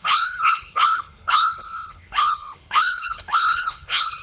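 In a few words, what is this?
puppy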